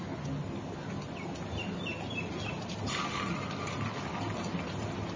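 Pieces of carrot-and-potato kurkure dough deep-frying in hot oil, sizzling and crackling steadily; the sizzle grows louder about three seconds in as another piece is dropped into the oil.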